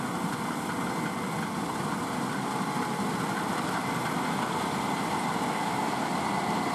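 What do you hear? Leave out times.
Case IH Axial-Flow combine harvester running under load while cutting and threshing oilseed rape: a steady, loud engine and machinery drone.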